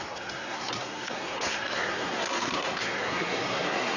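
Footsteps crunching over debris and dry twigs: a scattered series of sharp snaps and crackles, bunched about two-thirds of the way through, over a steady background hiss.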